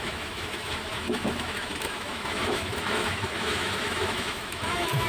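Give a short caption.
Beaten egg sizzling faintly in oil in a nonstick pan, with a few clicks and scrapes of a slotted metal spatula against the pan.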